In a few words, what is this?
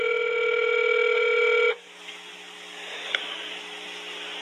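telephone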